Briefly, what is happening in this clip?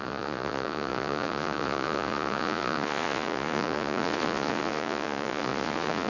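Loud wind rushing and buffeting over a skydiver's helmet-camera microphone during a fast descent.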